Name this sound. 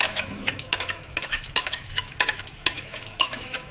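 spoon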